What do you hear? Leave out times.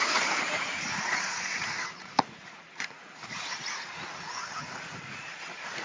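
1:10 scale electric 4WD off-road RC buggies racing on a dirt track.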